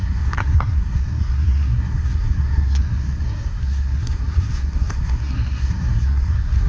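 Steady low outdoor rumble, with two short sharp clicks about half a second in and a few fainter ticks as foam ankle weights are handled and strapped on.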